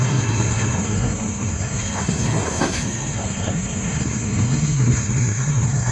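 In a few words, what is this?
cat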